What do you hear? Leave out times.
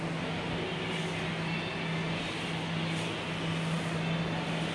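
Steady indoor background noise: a constant low hum under an indistinct murmur of voices.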